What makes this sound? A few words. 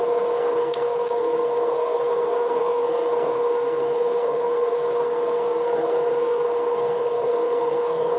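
lathe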